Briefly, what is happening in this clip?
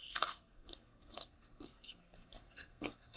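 A person chewing and crunching food close to a clip-on microphone.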